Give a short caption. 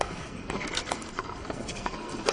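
Tennis ball struck back and forth in a rally.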